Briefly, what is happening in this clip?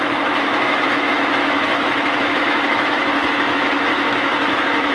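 Motorboat engine running steadily at cruising speed, close by: a loud, even drone that holds one pitch throughout.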